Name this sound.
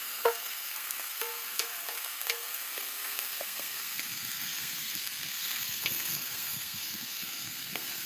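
frying food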